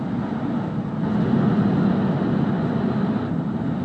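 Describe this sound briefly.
Steady running noise inside an E5 series Shinkansen car travelling at speed: a deep rumble and rush from the wheels, running gear and air.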